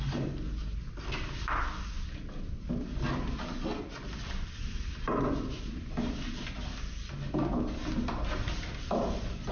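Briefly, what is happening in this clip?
Long thin wooden rolling pins rolling and knocking against low wooden boards as dough is rolled out into very thin sheets for tiri bread.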